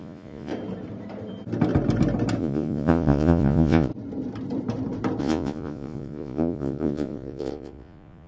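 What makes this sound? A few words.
cabinet hardware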